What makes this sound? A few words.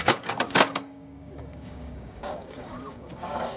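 knocks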